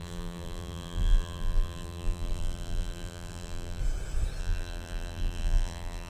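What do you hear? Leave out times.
Electric motor and 15x8 inch wooden propeller of an Avios Grand Tundra RC plane humming steadily, its pitch slowly dropping as it throttles back, and growing fainter as it flies away.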